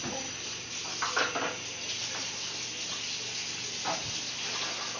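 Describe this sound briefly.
A steady hiss with scattered light taps and clicks.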